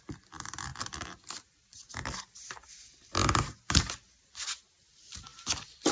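Paper and card being handled: a series of short, irregular rustles and scrapes as a small piece of patterned paper is folded and pressed onto a card page, with two louder rustles a little past halfway.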